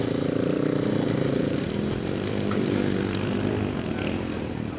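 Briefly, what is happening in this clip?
Pickup truck's engine revving as it strains to pull a loaded trailer through mud.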